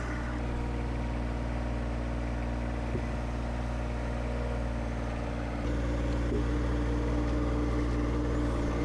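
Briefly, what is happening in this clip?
John Deere 1025R sub-compact tractor's three-cylinder diesel engine running steadily as it works with the loader grapple.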